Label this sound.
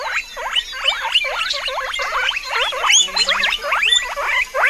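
guinea pig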